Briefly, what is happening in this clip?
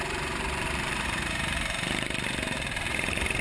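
Racing kart's engine running on track, heard from a camera mounted on the kart itself.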